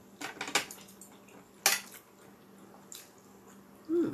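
Wet mouth clicks and smacks of a person eating boiled seafood, a few sharp ones spread out, with a short hummed "mm" at the start and another, falling in pitch, about four seconds in.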